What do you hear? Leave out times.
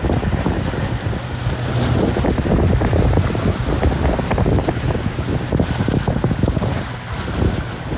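Wind buffeting the microphone in gusts over the low drone of motorboat engines and the wash of their wakes.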